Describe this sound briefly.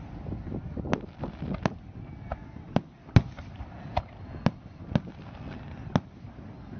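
Aerial fireworks shells bursting one after another, with many sharp bangs.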